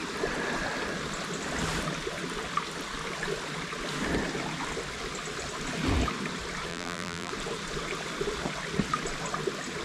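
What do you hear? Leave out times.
Water trickling and running steadily, as from a small stream or spring.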